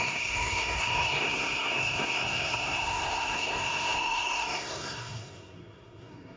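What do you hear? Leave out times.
Philips electric hand mixer running at a steady speed, its beaters creaming butter and powdered sugar in a steel bowl. The motor's whine holds one pitch.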